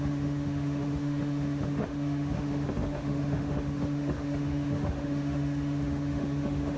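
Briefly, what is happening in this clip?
Motorboat engine running steadily at towing speed, a constant, even drone, with wind and water noise on the microphone.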